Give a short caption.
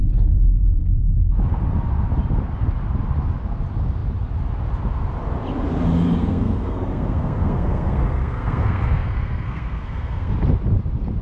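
A car driving, heard from inside.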